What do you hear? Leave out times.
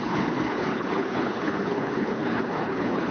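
New York City subway train pulling into an underground station: a loud, steady rumble with clattering wheels and a thin steady whine.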